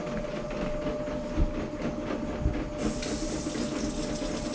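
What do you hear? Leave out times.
Electric drum drain-cleaning machine running, its motor spinning the cable as it feeds into the kitchen sink drain line. It gives a steady hum.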